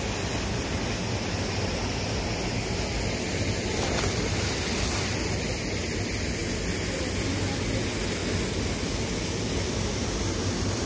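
Steady, even rush of river water tumbling over rocks in a small cascade.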